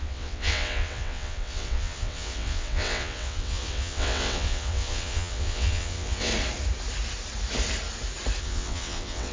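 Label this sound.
steam locomotive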